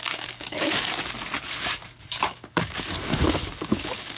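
Shredded-paper box filler and plastic wrapping crinkling and rustling as a hand rummages through a packed box and lifts out a cardboard product box, with a short pause about two seconds in.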